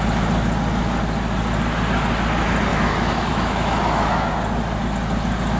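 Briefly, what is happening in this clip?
2002 Ford SVT Lightning's supercharged 5.4-litre V8 idling steadily.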